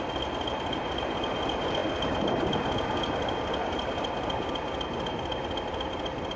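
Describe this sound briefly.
British Rail diesel locomotive engine idling steadily.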